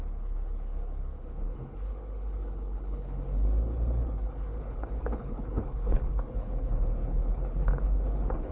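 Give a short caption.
Car engine and tyre rumble heard from inside the cabin by a dashcam as the car pulls away and drives along a street, with small scattered clicks.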